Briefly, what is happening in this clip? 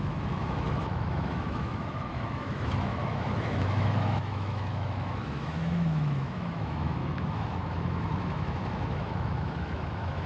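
Busy city road traffic: cars and minibuses driving past, with the steady noise of engines and tyres. Later on, one engine revs up and falls back briefly.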